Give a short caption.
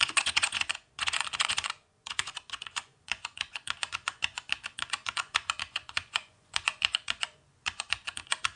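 Keychron K2 V2 metal-frame mechanical keyboard being typed on: Gateron red switches under ABS keycaps clacking in quick, irregular runs with short pauses between them, with a slightly high-pitched sound from the keycaps.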